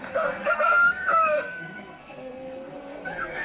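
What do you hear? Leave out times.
Aseel roosters crowing, three crows in turn.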